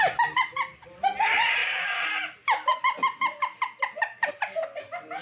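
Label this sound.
laughter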